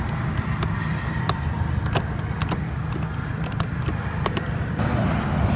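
Power seat motors humming steadily while the passenger seat's adjustment switches are worked, with light clicks from the switches and handling. The hum changes about four and a half seconds in, as the seat stops or changes direction.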